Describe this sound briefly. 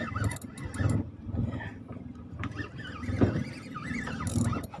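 Large spinning reel cranked under the load of a hooked fish: its gears and drag give a high, wavering whine over irregular low knocks.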